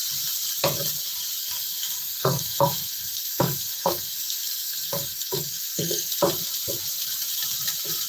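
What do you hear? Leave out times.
Oil sizzling steadily in a wok as tempe cubes, eggplant, anchovies and spices stir-fry.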